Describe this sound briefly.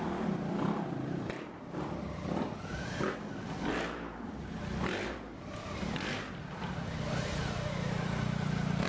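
Suzuki V-Strom 650's V-twin engine running on a dirt trail, rising and falling with the throttle. Wind noise on the microphone and frequent knocks and rattles from the bike and camera jolting over bumps.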